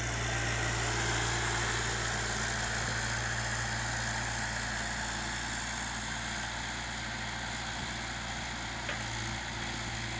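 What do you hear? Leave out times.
Avant 635 compact loader's diesel engine running steadily under work.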